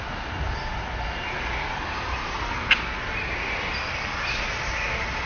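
Outdoor ambience: a steady low rumble with a few faint high chirps, and a single sharp click about three seconds in.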